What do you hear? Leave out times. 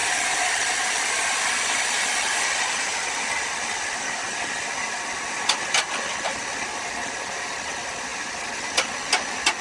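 Woodworking machinery running steadily.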